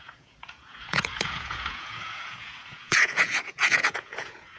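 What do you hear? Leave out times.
Small toy RC car running off three AA batteries.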